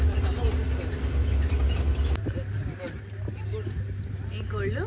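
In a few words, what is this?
vehicle engine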